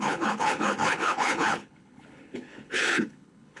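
Japanese dozuki pull saw cutting short, quick strokes into a knife-walled kerf across the end of a wooden board, about six strokes a second, establishing the cut; the sawing stops just under two seconds in. A single short rasp follows about three seconds in.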